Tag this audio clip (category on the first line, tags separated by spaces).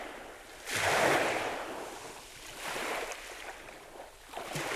Soundscapes > Nature
beach seaside waves